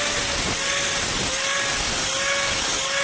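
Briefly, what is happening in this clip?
Handheld angle grinder grinding the steel edge of a hand-forged dao blade, its steady whine dipping again and again as the disc bites into the metal.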